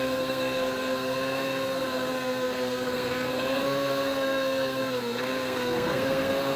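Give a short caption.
Brushless motors and propellers of a mini carbon-fibre FPV multirotor, heard from on board, droning steadily at one pitch.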